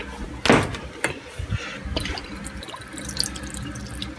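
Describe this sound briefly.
Sauce pouring and dripping from a bottle onto sliced venison in a stainless steel bowl, with small scattered drip ticks.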